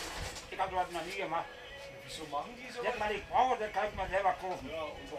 berlin, werbellinstraße: flohmarkt - the city, the country & me: flea market
an old man sits on a chair of a vender and explains him that all members of his family are thieves
the city, the country & me: august 22, 2010